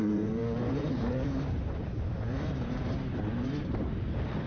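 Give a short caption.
Dirt bike engine revving hard under race riding, its pitch repeatedly climbing and dropping as the throttle is worked and the gears are changed.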